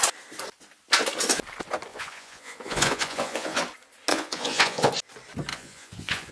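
Handling noise: a run of irregular knocks, scuffs and rustles as things are grabbed off a workbench and an RC truck is picked up off a rug, with the handheld camera's own handling noise.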